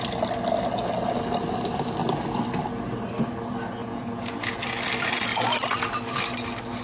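Water running into a tall glass, its pitch rising as the glass fills, then ice cubes clattering into the glass about four and a half seconds in. A steady machine hum runs underneath.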